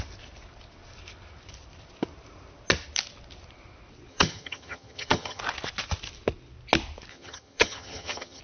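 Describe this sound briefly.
A small hand axe chopping a short log laid on a larger log.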